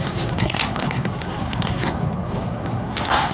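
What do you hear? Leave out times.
Foil wrapper of a Pokémon card booster pack crinkling and tearing as it is opened, with the trading cards being handled and shuffled.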